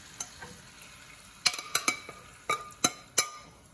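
Curry-marinated chicken sizzling in a hot oiled skillet, with a faint steady hiss. A metal spoon clinks sharply against the bowl and pan about seven times as the marinade is scraped out, most of the clinks in the second half.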